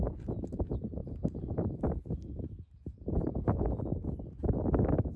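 Close handling noise: a rapid, irregular run of knocks and rubbing as a 360 camera is fitted and screwed onto its aluminium mounting pole, with short pauses between bursts.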